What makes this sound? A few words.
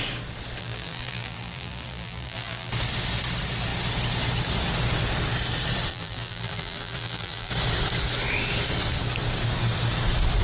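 sizzling steak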